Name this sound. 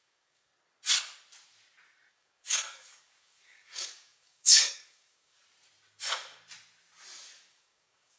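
breathing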